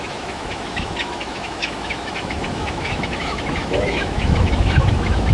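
Birds calling: many short, high chirps scattered throughout. A low, rough sound builds up near the end.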